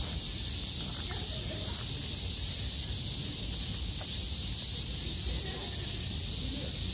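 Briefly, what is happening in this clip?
Steady, dense chorus of cicadas buzzing in the trees, a high shrill hiss that holds unchanged throughout, over a low rumble.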